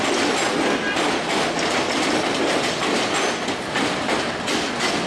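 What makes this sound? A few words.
train wheels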